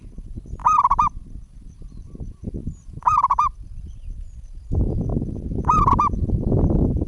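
Zebra dove (local Javanese perkutut) cooing: three short, warbling coos about two and a half seconds apart. Under them runs a low rumbling noise that grows louder about two thirds of the way through.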